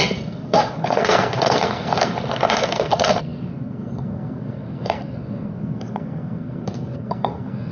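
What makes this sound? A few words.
kitchen faucet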